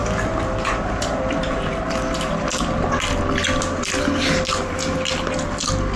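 Several people chewing and biting into peeled boiled eggs, with scattered short smacks and clicks.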